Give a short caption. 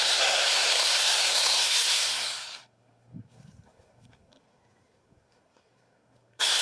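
Alloyman 6-inch battery-powered mini chainsaw running and cutting through a small branch.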